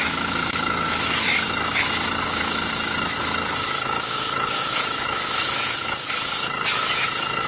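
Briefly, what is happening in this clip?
Airbrush hissing steadily as it sprays a thin coat of Cerakote.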